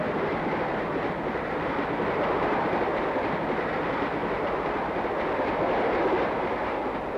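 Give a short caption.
Streamlined passenger train rushing past close by: a loud, steady noise of wheels on the rails and the cars going by, fading just as the last cars pass.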